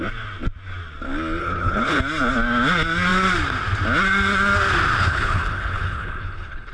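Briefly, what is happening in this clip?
KTM 125 SX single-cylinder two-stroke dirt bike engine revving hard, its pitch climbing and dropping again and again as the rider accelerates, shifts and backs off through tight trail turns.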